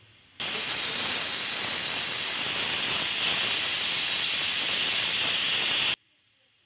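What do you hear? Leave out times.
Pressure cooker whistling: steam hissing loudly out past the weight valve on the lid. It goes in two long blasts.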